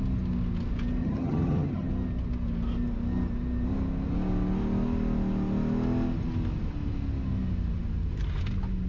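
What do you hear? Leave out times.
V8-swapped Mazda MX-5's engine revving up and falling back again and again as the car is driven hard, heard from inside the car. A few short sharp knocks come through the engine sound.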